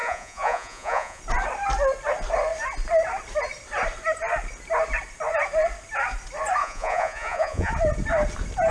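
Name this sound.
hound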